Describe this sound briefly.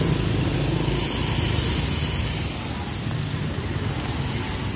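Motor scooter riding at low speed in slow street traffic: its engine and those of the surrounding scooters and motorcycles make a steady low rumble.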